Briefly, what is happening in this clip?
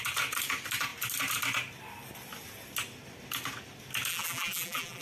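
Typing on a Havit mechanical keyboard with clicky blue switches.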